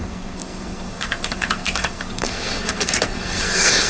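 Typing on a computer keyboard: irregular light key clicks, some in quick short runs.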